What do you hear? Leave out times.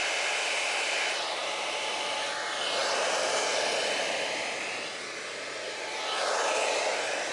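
T3 Micro AireBrush Duo hair dryer brush with its paddle-brush head, blowing steadily as it is pulled through long curly hair.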